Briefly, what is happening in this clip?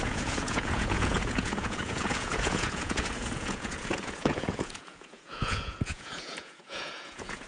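Mountain bike clattering and rattling over a rocky trail at speed, the tyres and frame hammering on loose stones in a rapid, continuous racket.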